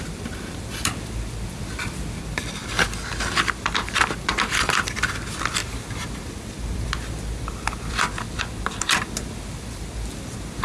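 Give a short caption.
Plastic clicking and scraping: a hard plastic toy makeup compact being handled and opened, and a small plastic spatula scraping and tapping pressed eyeshadow out of its pans, in scattered short bursts of clicks and scratches.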